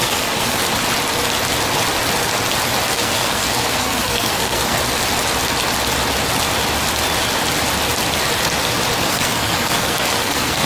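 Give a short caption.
Steady freezing rain falling on shallow water and ice: an even hiss of rain with many small drop ticks and no change throughout.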